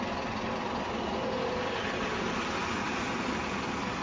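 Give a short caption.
Bus engines running as a single-deck bus drives off, with steady traffic noise.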